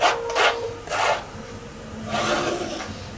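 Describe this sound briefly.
Metal palette knife scraping and spreading thick acrylic paint on canvas.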